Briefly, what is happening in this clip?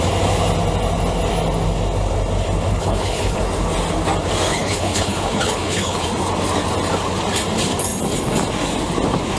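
A Takargo Vossloh Euro 4000 diesel locomotive passes close by.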